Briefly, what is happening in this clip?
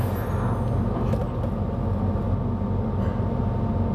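Inside a Yokohama Municipal Subway 3000A car: a steady low rumble of the train running, with a faint constant hum. It comes just as the falling whine of the Mitsubishi GTO-VVVF inverter, which slides down before it, cuts out, in the low-speed end of braking.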